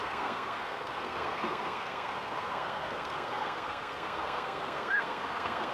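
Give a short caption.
River water rushing steadily over rocks.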